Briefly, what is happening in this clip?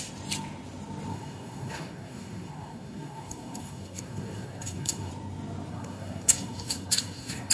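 Pair of Japanese scissors snipping.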